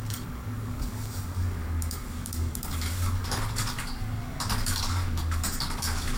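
Computer keyboard and mouse being used: scattered light clicks and taps at an irregular pace, over a low hum.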